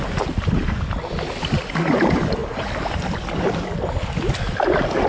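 Double-bladed kayak paddles dipping and splashing in river water as two people paddle an inflatable kayak, with wind rumbling on the microphone.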